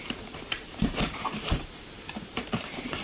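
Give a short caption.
Hands handling and opening a cardboard box: scattered light taps and scrapes.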